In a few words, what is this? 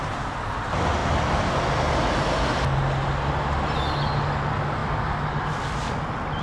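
traffic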